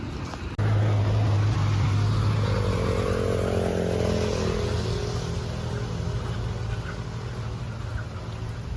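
A motor vehicle's engine running, a steady low hum with overtones that grows louder to a peak about four seconds in and then fades.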